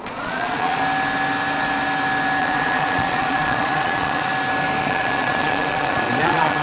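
Hooded salon hair dryer switched on with a couple of clicks, its fan motor spinning up over about a second and then running with a steady whir and hum.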